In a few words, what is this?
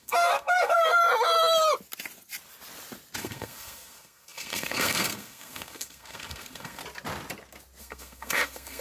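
rooster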